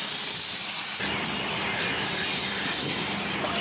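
Aerosol spray can hissing as it is emptied into a plastic bag: a strong steady hiss that drops abruptly to a weaker hiss about a second in, then fades out near the end.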